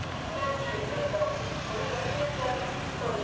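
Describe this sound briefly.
Busy street traffic of motor scooters and cars.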